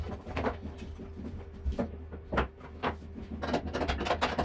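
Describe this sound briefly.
Irregular knocks, clunks and rubbing as a mitre saw and hand tools are moved and set down on a plywood workbench, over a steady faint hum.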